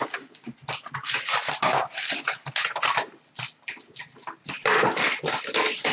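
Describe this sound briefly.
Foil trading-card pack wrappers being torn open and crinkled by hand, in irregular bursts of crackling that start and stop throughout.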